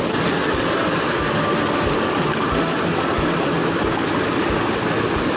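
Creek water rushing steadily over small rocky cascades, with a low rhythmic thump about two or three times a second from the spinning reel being cranked to retrieve the lure. One sharp click comes about two and a half seconds in.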